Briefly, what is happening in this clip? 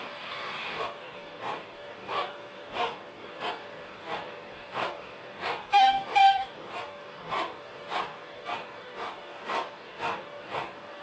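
Sound decoder in an OO gauge model steam locomotive playing steady exhaust chuffs through its small speaker as the engine hauls a goods train.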